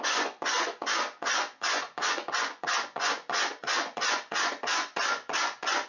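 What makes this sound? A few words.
scratching tool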